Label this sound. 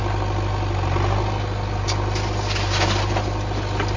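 tractor engine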